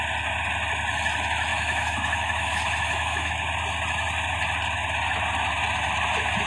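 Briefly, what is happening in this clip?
M132 combine harvester running steadily while harvesting, with the sound of a loose feeder-house chain among its machine noise.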